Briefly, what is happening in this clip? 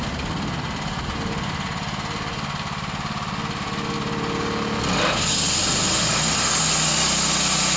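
The band sawmill's 13 HP Honda single-cylinder gasoline engine running steadily.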